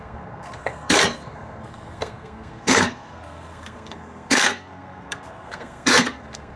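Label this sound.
impact wrench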